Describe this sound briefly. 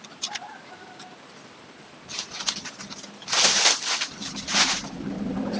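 Hand pruning saw cutting through a live lychee branch: bouts of quick back-and-forth rasping strokes with short pauses between them.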